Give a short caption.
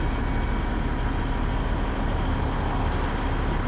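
Heavy diesel engine of a Peterbilt car-carrier truck running steadily with a low rumble as the loaded rig pulls slowly forward.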